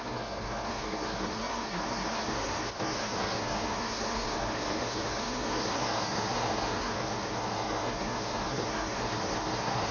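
WashTec SoftCare 2 Pro rollover car-wash gantry working over a foam-covered car: a steady rush of water spray mixed with the gantry's machinery noise.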